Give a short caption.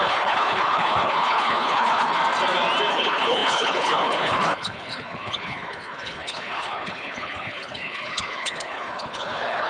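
Live game sound from a basketball arena: a large crowd's steady noise with a basketball bouncing on the hardwood court and short knocks of play. The sound changes abruptly several times as highlight clips cut from one to the next.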